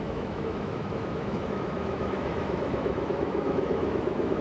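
Class 810 railbus diesel engine running as the railcar comes along the platform and passes close beneath, a steady drone with a held hum that grows louder near the end.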